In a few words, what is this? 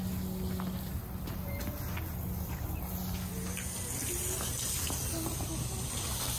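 voices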